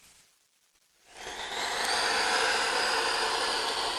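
Piano accordion bellows being pulled open, air drawn in through the instrument with a steady soft hiss that starts about one and a half seconds in.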